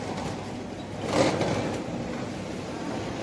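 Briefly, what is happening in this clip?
Steady background noise of a large shopping mall interior.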